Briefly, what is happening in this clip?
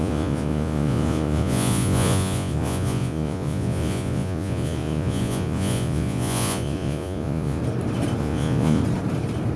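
Inside a moving route bus: steady engine and road noise, with a few short knocks and rattles from the cabin along the way.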